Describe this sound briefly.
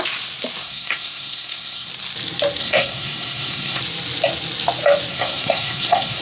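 Food sizzling in an iron frying pan as yakisoba is cooked.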